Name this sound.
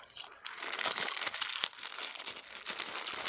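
eating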